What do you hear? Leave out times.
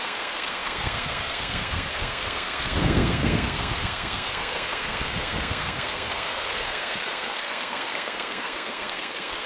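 Floodwater rushing down a rocky mountain path like a stream, a steady loud hiss of running water. A few brief low rumbles cut in.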